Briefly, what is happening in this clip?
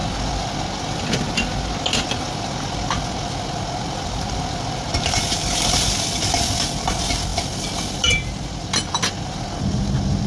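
Chopped onion sizzling as it fries in oil in a stainless steel pot, sautéed until soft and golden.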